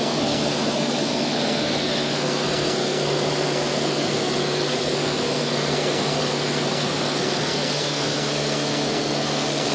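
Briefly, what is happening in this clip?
Mooney 201's four-cylinder Lycoming engine and propeller running steadily at cruise power (55%), heard from inside the cabin with a constant rush of air noise.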